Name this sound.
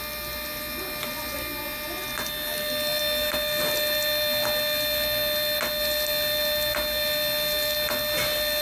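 label printer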